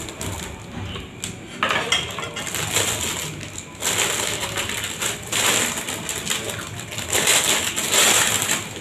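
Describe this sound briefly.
Crisp rengginang rice cracker being broken apart by hand and chewed: a run of irregular crunches and crackles.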